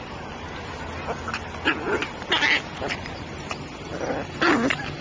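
Small puppies play-fighting, giving a few short high-pitched yaps, the loudest about two and a half seconds in and again near the end.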